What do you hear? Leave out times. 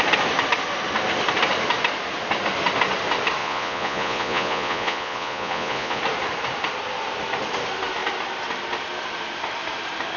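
A train passing, its wheels clacking rhythmically over rail joints.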